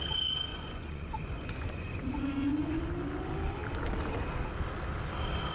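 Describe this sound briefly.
Wolf Warrior electric scooter's dual hub motors whining.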